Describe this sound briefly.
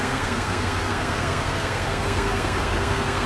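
Steady mechanical drone of bakery machinery.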